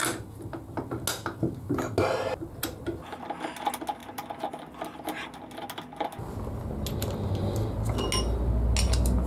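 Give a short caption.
Scattered small metallic clicks and taps of wheel bolts and a socket being handled and fitted into a motorcycle's rear wheel hub by hand.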